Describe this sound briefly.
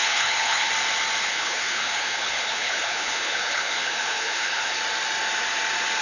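An old hair dryer running steadily at close range, drying wet watercolour paint.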